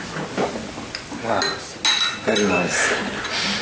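Ceramic teacups, saucer and teaspoon clinking on a table in a few light knocks. The sharpest clink comes about two seconds in and rings briefly.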